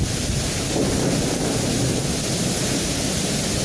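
Torrential rain pouring down in a strong gusting wind, with a deep rumble that swells at the start and again about a second in.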